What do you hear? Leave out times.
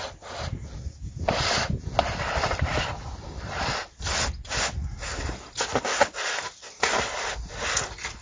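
Irregular scraping and rubbing of a climber's shoes, knee pads and clothing against the sandstone walls of an offwidth crack as he shuffles down it, with many short, sharper scuffs.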